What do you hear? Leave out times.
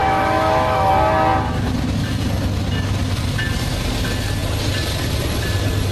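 Diesel freight locomotive horn blowing for a grade crossing.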